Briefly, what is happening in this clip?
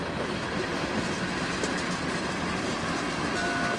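Freight cars (covered hoppers and tank cars) rolling past, their wheels clicking over the rail joints in a steady clickety-clack.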